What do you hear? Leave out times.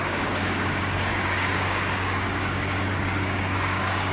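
Car driving at motorway speed, heard from inside the cabin: a steady low engine drone under loud road and wind noise, holding level without change.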